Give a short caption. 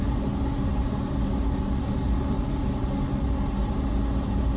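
Steady hum and low rumble of a car idling, heard from inside the cabin.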